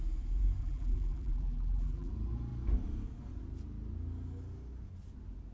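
Graphite pencil drawing long curved strokes on paper, over a steady low rumble, with one sharp click about two and a half seconds in.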